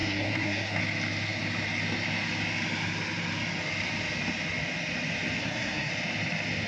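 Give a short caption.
Tracked excavator's diesel engine running steadily as the machine works, with a constant high whine over the low drone.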